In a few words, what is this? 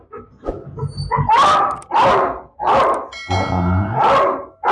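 dog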